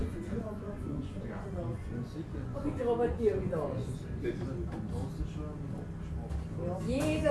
wien x - bierbeisl
bierbeisl, wielandgasse 14, 1100 wien
15 February 2015, 21:56